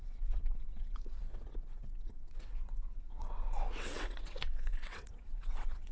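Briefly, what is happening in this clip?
Close-miked chewing and biting of hot pepper cheese, with many sharp wet mouth clicks.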